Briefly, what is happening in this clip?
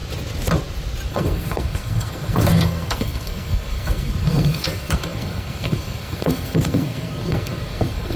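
Irregular knocks, taps and rattles as hands work a rubber drive belt around pulleys against a riding mower's steel frame and guards.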